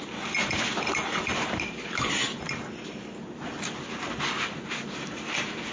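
A paintbrush clinking against a ceramic water mug: a quick run of five or six light ringing clinks about half a second in, then scattered taps later, one sharper near the end.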